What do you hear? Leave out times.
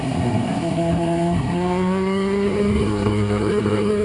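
2002 Yamaha R6 inline-four through an HR1 Riot slip-on exhaust, heard from on the bike while riding. The engine holds steady.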